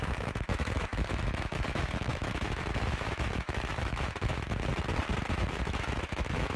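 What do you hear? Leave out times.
A long string of red firecrackers going off in a continuous rapid crackle of bangs, loud and without a break.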